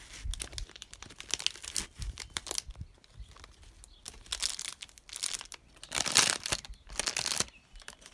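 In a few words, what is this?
cellophane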